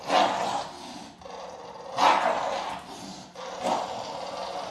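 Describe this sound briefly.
Shortybull growling in repeated rough bursts while tugging on a plush toy: play growling in a game of tug-of-war. A few bursts are louder and sharper.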